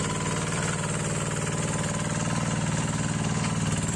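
Two-wheel hand tractor (Quick G1000 with a Kubota single-cylinder diesel engine) running steadily, with a rapid even firing beat, as it works through wet paddy mud.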